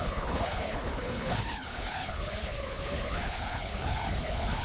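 Blade Vortex 250 Pro FPV quadcopter's brushless motors and propellers whining, the pitch wavering up and down as the throttle changes.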